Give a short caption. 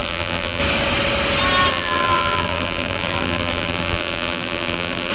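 Sydney Trains Waratah electric train running away into the distance, its rumble fading to a steady low hum from the stationary C-set train at the platform.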